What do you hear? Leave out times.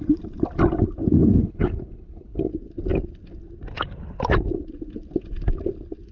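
Muffled underwater sound from a camera carried by a swimming spearfisher: a steady low water rush, with irregular knocks and taps scattered throughout.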